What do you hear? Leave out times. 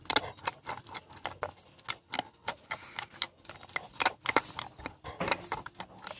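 Dog chewing a black walnut.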